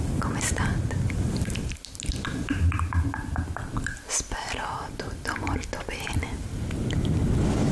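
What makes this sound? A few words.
microphone windscreen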